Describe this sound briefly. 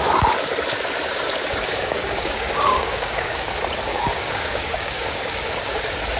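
Steady rushing of water.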